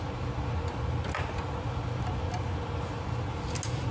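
Two sharp plastic clicks as hose quick-connect fittings on top of the engine are released: a loud one about a second in and a fainter one near the end, over a low steady background hum.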